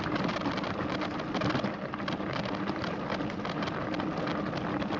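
Loaded bicycle rolling over a rough track: a steady, dense crackle of tyres on the loose surface, mixed with rattling from the bike.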